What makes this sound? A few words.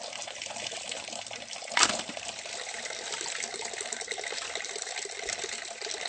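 water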